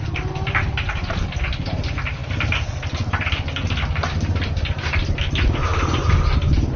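Food being stirred and turned in a wide pan over a wood-fired clay stove: many irregular crackles and scrapes over a steady low rumble.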